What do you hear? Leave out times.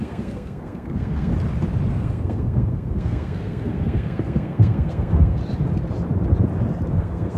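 TV drama soundtrack: low wind-like rumble and crowd ambience on a shoreline.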